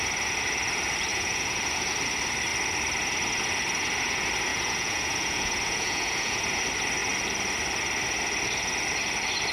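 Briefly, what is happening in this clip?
Steady insect chorus over a constant background hiss, with a steady high whine and a few faint brief high sounds scattered through it.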